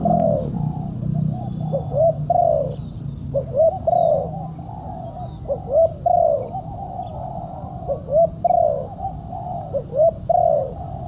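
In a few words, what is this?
dove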